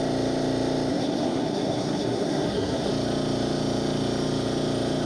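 2001 Dodge Ram 2500's 24-valve Cummins turbo-diesel inline-six idling steadily through a 3-inch straight-pipe exhaust with no muffler, heard at the open tailpipe.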